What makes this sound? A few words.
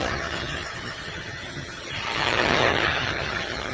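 ocean waves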